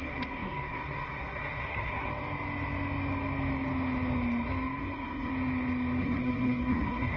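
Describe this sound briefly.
Racing motorcycle engine at track speed, its note climbing and dropping again and again through throttle and gear changes, under heavy wind buffeting on the microphone.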